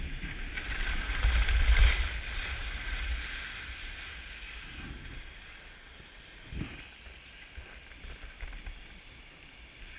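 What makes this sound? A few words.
skis on snow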